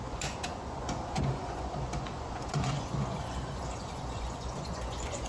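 A handful of light clicks and knocks from small parts being handled, the loudest about two and a half seconds in, over a steady low hum.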